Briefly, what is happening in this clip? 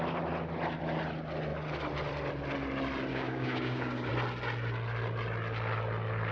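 Supermarine Spitfire Mk Vb's Rolls-Royce Merlin V12 engine and propeller in fast flypasts.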